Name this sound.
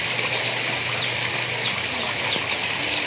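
chirping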